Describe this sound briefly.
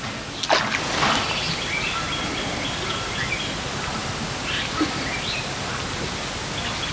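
Birds chirping against a steady outdoor hiss.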